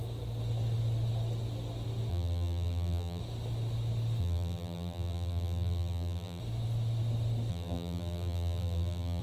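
A steady low machine hum that swells and fades every two to three seconds.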